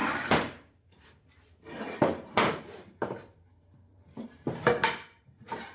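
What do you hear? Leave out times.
Solid wooden boards and a round wooden slab handled on a workbench.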